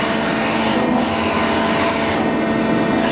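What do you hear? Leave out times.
Spinner TM seven-axis CNC lathe running: a steady machine hum with several steady whines from its drives. A hissing rush, which fits the coolant spray seen in the work area, swells and fades several times.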